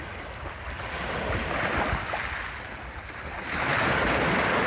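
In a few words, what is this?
ocean waves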